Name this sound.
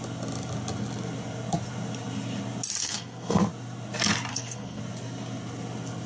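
metal tools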